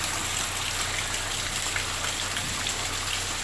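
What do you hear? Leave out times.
Heavy rain falling steadily on leaves and ground, with runoff pouring from a pipe spout into the plants.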